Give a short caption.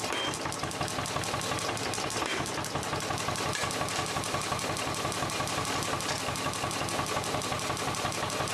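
Mechanical forging hammer (power hammer) running with a fast, even knocking rhythm.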